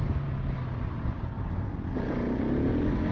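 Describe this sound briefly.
Off-road motorcycle engine running under way, its pitch rising and falling again and again with throttle and gear changes.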